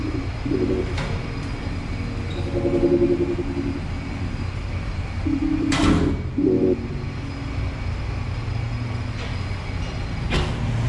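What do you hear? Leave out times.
Steady low rumble of the cargo ship's machinery heard inside the vessel.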